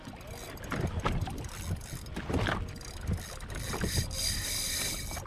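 Water slapping against a jet ski's hull in choppy sea, heard as irregular low thumps, with wind on the microphone.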